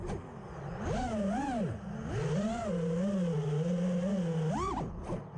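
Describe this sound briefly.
FPV racing quadcopter's electric motors and propellers whining loudly, the pitch swooping up and down quickly with the throttle through its flips and dives.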